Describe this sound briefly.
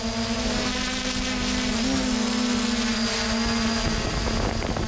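DJI hexacopter's electric motors and propellers whirring in flight, heard from the GoPro mounted on it, with heavy wind buffeting on the microphone.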